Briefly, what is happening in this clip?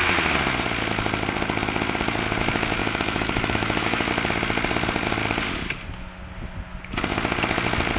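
Small two-stroke brush cutter engine, a 23cc Zenoah Komatsu unit under a Ryobi label, held at full throttle.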